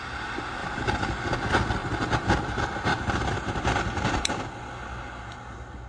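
Butane jet torch lighter: an ignition click, then the blue jet flame hissing with a crackly rush, quieter from about four and a half seconds in, until it cuts off. A couple of quick metal clicks near the end.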